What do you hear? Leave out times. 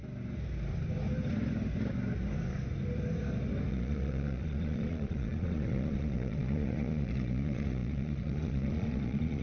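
Polaris Sportsman 1000XP ATV's twin-cylinder engine running steadily under way.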